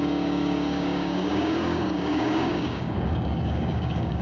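Mustang drag car's engine held at high revs during a burnout, its pitch wavering. About three seconds in it drops to a low, uneven, lumpy idle.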